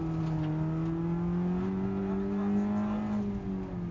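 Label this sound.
car engine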